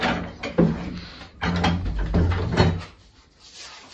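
A series of knocks and thuds, a wooden door being opened and shut, about five in the first three seconds, then faint rustling of paper.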